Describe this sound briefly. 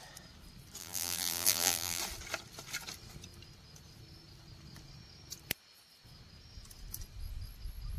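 Dry thorny twigs snapping and a small campfire crackling as the twigs are broken and fed in.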